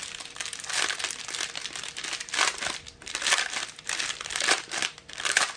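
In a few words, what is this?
plastic bag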